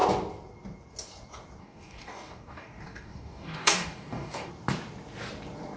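A few sharp knocks and clunks from someone climbing on and handling the front of a 1978 Peterbilt 352 cabover truck cab. The loudest knock comes about three and a half seconds in, with another a second later.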